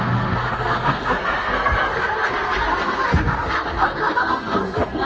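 People snickering and chuckling.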